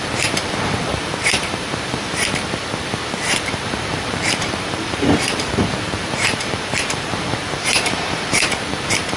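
Grooming shears snipping the hair around a Maltese's foot: a dozen or so short, sharp snips, spaced irregularly about a second apart.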